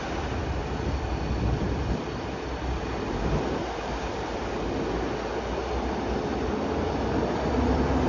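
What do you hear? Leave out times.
Heavy diesel machinery running, a steady low rumble with metallic rattle.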